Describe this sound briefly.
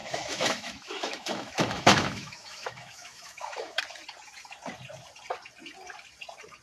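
A small knife cutting and scraping the firm, fibrous flesh of elephant apple, in irregular wet, crunchy strokes.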